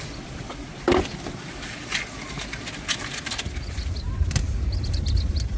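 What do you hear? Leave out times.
Handling noises as dry twigs are reached into.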